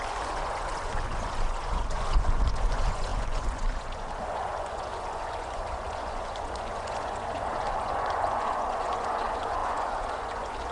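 River water flowing and rippling over a shallow bed, a steady rushing babble. A louder low rumble comes in about a second in and fades a couple of seconds later.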